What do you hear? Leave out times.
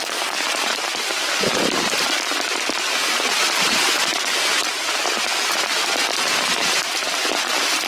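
Steady rain falling on a forest canopy, with a dense patter of individual drops striking the leaves.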